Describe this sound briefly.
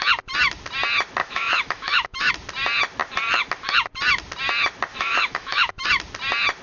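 A short recording of rapid, repeated animal calls looped over and over.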